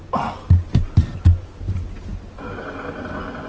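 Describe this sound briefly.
Handling noise from a handheld camera: irregular clicks and a few dull knocks as it is moved.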